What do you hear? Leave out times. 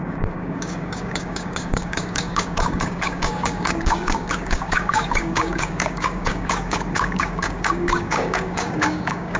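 Wire whisk beating raw eggs in a metal bowl.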